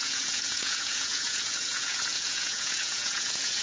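Diced potatoes sizzling steadily in olive oil and butter in a skillet, with one small click a little over half a second in.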